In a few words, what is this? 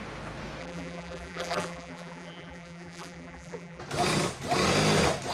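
sewing machine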